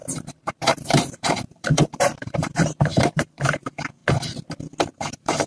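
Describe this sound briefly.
A screwdriver turning a screw into a Suzuki Mehran's plastic steering-column cover.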